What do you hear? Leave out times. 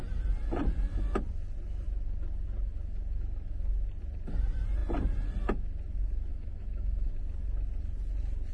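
Steady low rumble of a car's engine and tyres on a wet road, heard from inside the cabin.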